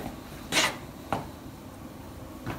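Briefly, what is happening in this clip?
Footsteps of Nike Canyon sandals on a laminate floor: irregular soft taps and scuffs as the wearer steps and turns.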